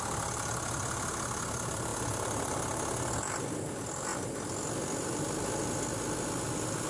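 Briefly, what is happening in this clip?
International DT466E inline-six turbo diesel engine running steadily.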